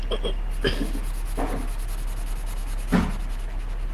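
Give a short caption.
Felt-tip marker rubbing and scratching on paper while colouring.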